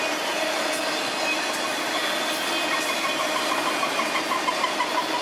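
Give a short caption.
Freight cars rolling past at speed, autoracks giving way to covered hoppers: a steady rush of steel wheels on rail with several sustained high tones.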